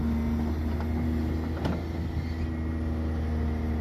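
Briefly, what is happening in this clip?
Backhoe's diesel engine running steadily at work.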